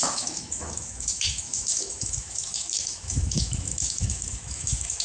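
Steady rain falling on a wet concrete yard: a continuous high hiss scattered with many small drop splashes, with a few low rumbles about halfway through.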